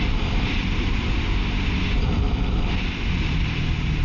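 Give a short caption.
Dirt bike engine running under way, its pitch climbing again and again as it accelerates and shifts up through the gears, heard from the rider's helmet.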